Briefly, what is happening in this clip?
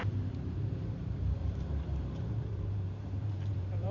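Ferrari 458 Speciale Aperta's naturally aspirated V8 idling steadily.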